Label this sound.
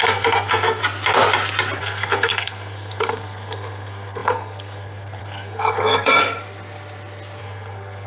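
spatula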